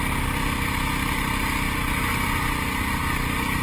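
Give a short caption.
ATV engine running steadily under way on a sand trail.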